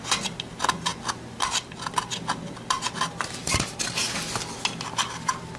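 Hobby scalpel blade scraping leftover excess off a hard plastic model-kit part: a run of short, irregular scratches and clicks, with one sharper click a little before four seconds in.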